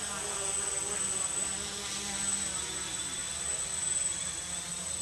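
Quadrotor's electric motors and propellers buzzing in flight, the pitch wavering constantly up and down as the motors speed up and slow down to hold and steer it.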